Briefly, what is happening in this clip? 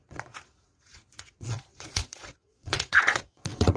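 White slime being squeezed and pressed by hand, making irregular bursts of crackling noise with short pauses between them.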